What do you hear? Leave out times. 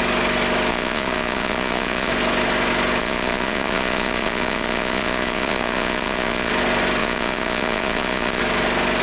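Film projector running with a steady mechanical whirr and hum that does not change as the picture cuts between scenes.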